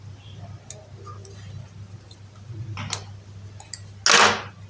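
Light clicks and taps of hands and a small screwdriver working on a model made of board and plastic tubing, over a low steady hum. About three and a half seconds in comes one short, loud handling clatter that dies away within half a second.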